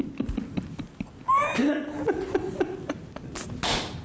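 Two people laughing uncontrollably: short choppy bursts of laughter, squeaky pitched laughs and breathy gasps.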